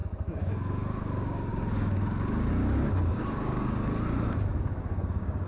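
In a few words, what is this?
motorcycle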